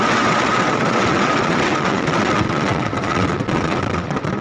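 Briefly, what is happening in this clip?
Kerala vedikkettu fireworks barrage: rapid blasts and crackling merge into one continuous loud roar.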